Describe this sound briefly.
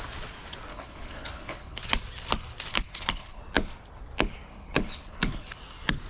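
Hatchet strikes.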